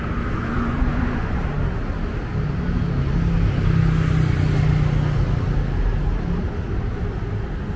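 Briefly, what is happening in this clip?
Steady city road traffic: cars, motorbikes and buses passing on a busy multi-lane road, swelling louder as vehicles go by.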